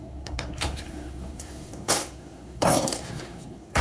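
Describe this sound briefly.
Metal probe tool clicking and scraping inside a snapped ABS euro cylinder lock.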